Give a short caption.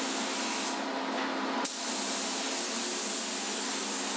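Air hiss of a gravity-feed spray gun spraying paint, over the steady hum of a paint booth's exhaust fan. The hiss lets up briefly a few times between passes.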